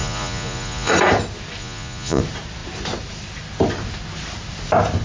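Kitchen clatter from cooking at a counter: four separate knocks of utensils, board and pans, a little over a second apart, the first and the last the loudest.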